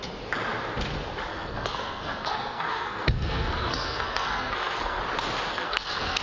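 Table tennis ball making sharp clicks off the rackets and table during a serve and the start of a rally. A single heavier, dull thump comes about halfway through, over steady background noise.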